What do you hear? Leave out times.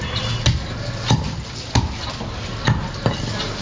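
A butcher's large knife chopping goat meat on a round wooden chopping block.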